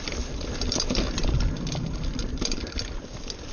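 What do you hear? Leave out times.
Mountain bike rolling along a leaf-covered dirt singletrack: tyres running over dry leaves and dirt, with irregular sharp clicks and rattles from the bike over a low rumble.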